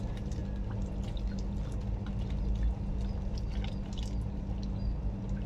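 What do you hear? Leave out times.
Water poured from a plastic dipper over long, shampooed hair, splashing and dripping as the soap is rinsed out, with scattered small splashes, over a steady low hum.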